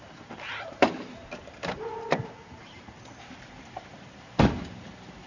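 Sedan doors being opened and shut: a few latch clicks and knocks, then a car door slamming shut about four and a half seconds in.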